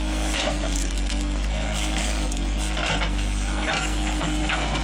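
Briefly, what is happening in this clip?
JCB backhoe's diesel engine running steadily while its bucket tears into a shrub.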